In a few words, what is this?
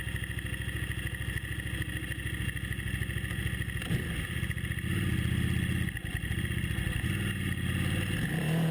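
motorcycle engine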